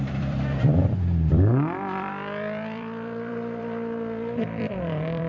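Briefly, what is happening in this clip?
Cars accelerating hard past one after another, engines revving up with climbing pitch and dropping back at gear changes.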